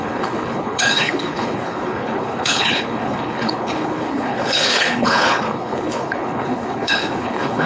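A fork and chopsticks clinking and scraping against a ceramic bowl as noodles are stirred and mixed: sharp clinks every one to two seconds, with a longer scrape about halfway through.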